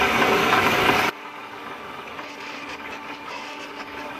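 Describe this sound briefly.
A horizontal metal-cutting bandsaw runs steadily, cutting through a brass bar held in its vise.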